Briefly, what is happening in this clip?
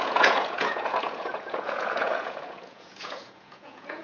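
A child's ride-on toy tractor and its two towed toy trailers rolling and rattling over brick paving.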